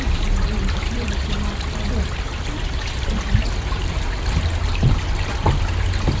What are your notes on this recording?
kleine talidylle - plätschern der itter - vogel zwitschern - im hintergrund verkehr und flugzeuge, fussgänger gehen über holzbrücke, - soundmap nrw, project: social ambiences/ listen to the people - in & outdoor nearfield recordings